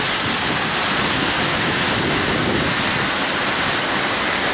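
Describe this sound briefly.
Steady street-traffic noise with a dense hiss.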